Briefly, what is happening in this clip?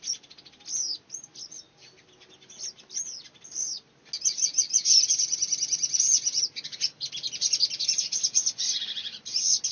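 A caged sogon (sogok ontong, a spiderhunter) singing in long, rapid bursts of high-pitched chirps and trills, broken by a few short pauses.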